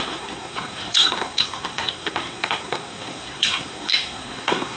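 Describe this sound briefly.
Biting and chewing corn on the cob: irregular crunches and sharp clicks of kernels being bitten off the cob.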